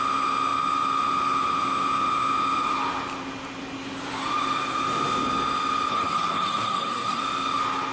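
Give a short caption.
Doosan DBC-130L-II CNC horizontal boring mill making rapid axis traverses. An axis-drive whine rises as the axis speeds up, holds, and falls away as it stops.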